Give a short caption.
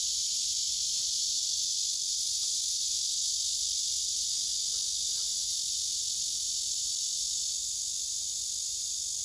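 Male cicadas singing.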